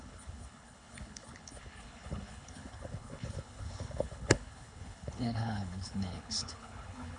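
Honey bees buzzing around an open hive and its spread-out comb, a low hum with a bee's pitch rising and falling as it flies past the microphone near the end. A single sharp click about four seconds in.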